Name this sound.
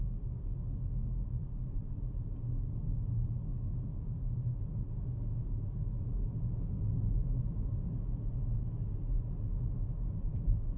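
car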